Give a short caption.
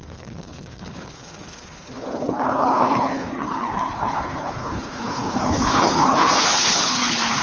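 Bentley Continental Supersports running flat out on ice.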